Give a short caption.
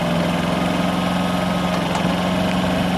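Kobelco SK007-3 micro excavator engine running steadily while the machine swings and moves its arm; its note shifts slightly a couple of times as the hydraulics are worked.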